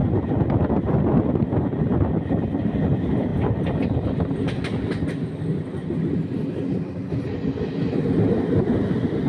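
Passenger train running along the track, heard from beside an open coach window: a steady rumble of wheels on rails, with a few sharp clicks about four and a half seconds in.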